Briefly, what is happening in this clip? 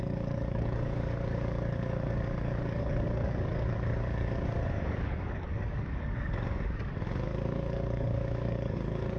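Onboard go-kart engine at racing speed on a wet track.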